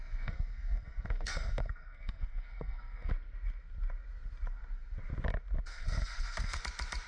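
Airsoft guns firing: scattered sharp single shots, then a rapid string of shots near the end, over a constant low rumble.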